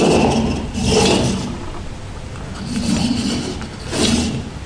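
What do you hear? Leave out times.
Neodymium ring magnets sliding and springing on a metal rod.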